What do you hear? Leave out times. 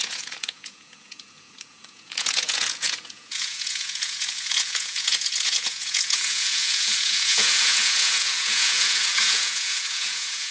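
Shredded cabbage and noodles sizzling in a frying pan.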